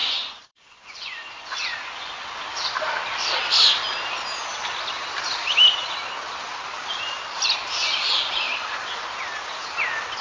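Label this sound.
birds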